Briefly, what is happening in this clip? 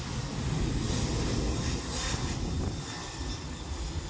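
Jet engines of an Eastar Jet Boeing 737 running as the airliner rolls along the runway, heard as a steady low rumble with hiss.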